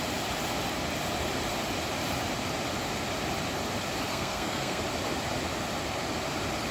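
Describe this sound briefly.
Steady rushing of a fast-flowing river, an unbroken even noise.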